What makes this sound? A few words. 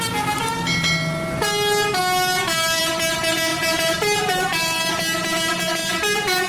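horn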